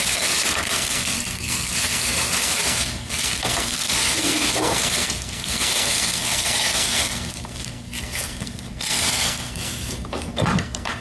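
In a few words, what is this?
plastic bag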